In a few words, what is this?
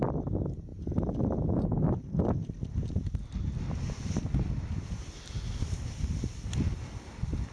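wind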